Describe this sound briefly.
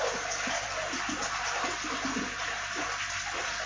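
Steady running and splashing of water from an aquarium's canister filter, its return pipe stirring the tank's water surface.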